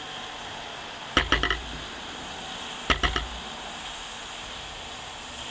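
Two quick clusters of sharp knocks, three or four hits each in under half a second, about a second and a half apart, over a steady background hiss.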